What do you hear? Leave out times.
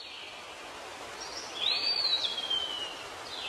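Birds chirping and calling over a steady hiss of outdoor ambience.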